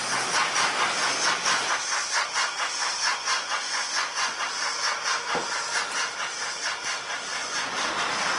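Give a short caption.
Model freight train on 0m-gauge metal track rolling past: a steady rattle and hiss of wheels on rail with fast, even clicking over the rail joints.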